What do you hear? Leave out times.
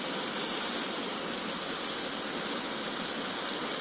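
Small waterfall pouring over rock into a pool: a steady rush of falling water, even and unbroken.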